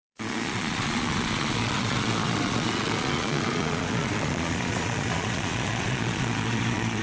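Silent for the first half-second, then a modified Suzuki Samurai's engine runs steadily at low revs as the 4x4 crawls up a gravel dirt track.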